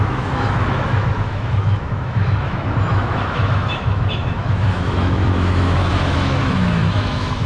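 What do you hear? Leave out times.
Busy highway traffic.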